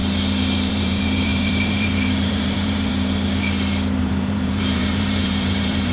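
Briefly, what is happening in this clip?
Airbrush spraying paint with a steady hiss in two long passes.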